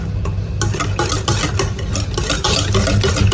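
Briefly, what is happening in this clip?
A utensil stirring and scraping in a mixing bowl.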